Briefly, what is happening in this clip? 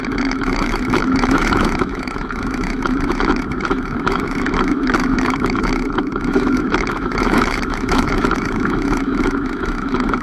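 Continuous noise of a mountain bike being ridden on a trail: a steady drone with many small rattling clicks throughout.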